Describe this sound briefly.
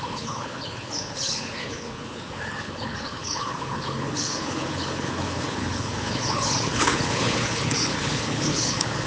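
Birds chirping.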